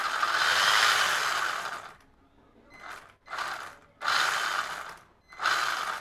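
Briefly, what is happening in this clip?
WLtoys 12428 1/12-scale 4WD RC truck's brushed electric motor and drivetrain whirring under throttle, with the wheels spinning free off the ground.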